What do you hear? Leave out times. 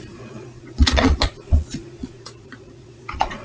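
Typing on a computer keyboard in several bursts of key clicks with pauses between.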